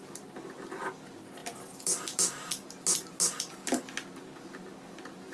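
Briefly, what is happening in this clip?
Hands handling and twisting electrical wires and a power cable on a desk: soft rustling and scattered light clicks.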